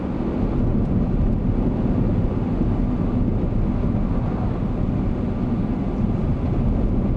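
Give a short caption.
Car driving along a road, heard from inside the car: a steady engine hum over continuous tyre and road rumble.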